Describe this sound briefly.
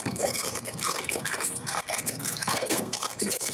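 Close-miked crunching and chewing of a Nerds Rope: the small hard Nerds candies crackle as they are bitten off the gummy rope, amid wet mouth sounds.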